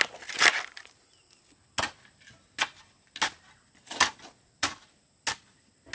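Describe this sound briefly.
Irregular sharp knocks and crunching scrapes from hand-tool work, some single and some in quick clusters of two to four.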